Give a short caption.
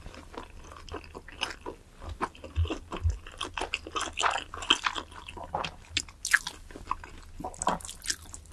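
Close-miked eating: wet chewing and crisp crunching of food in quick succession.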